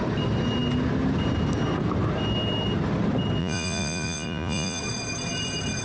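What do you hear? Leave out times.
Volk's Electric Railway car running along its narrow-gauge track, a steady rumble of motor and wheels on rail.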